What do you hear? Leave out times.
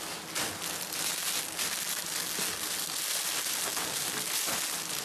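Plastic bag crinkling and rustling in irregular bursts as a bundle of clothes is handled and unwrapped.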